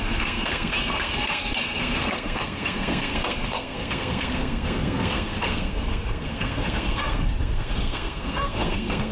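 Passenger train rolling slowly through a station, its coach wheels clacking irregularly over rail joints and switches above a steady low rumble. The rumble grows louder about six and a half seconds in, and a few short high squeaks come near the end.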